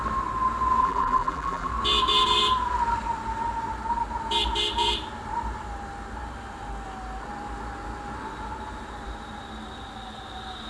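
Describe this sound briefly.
Motorcycle engine running on the move.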